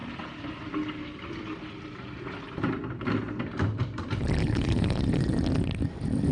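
Water pouring and sloshing in a large plastic water bottle, getting fuller and louder from about four seconds in, as the bottle is lifted and drunk from near the end.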